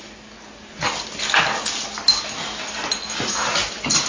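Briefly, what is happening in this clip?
Two dogs play-fighting.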